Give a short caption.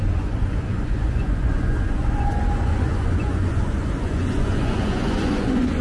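City street traffic at an intersection: a steady low rumble of cars passing and idling, with faint voices of passers-by mixed in.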